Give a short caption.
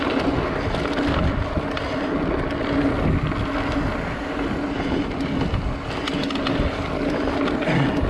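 Wind buffeting the microphone on a mountain bike ridden along a dirt trail, with tyre noise and scattered small knocks and rattles from the bike.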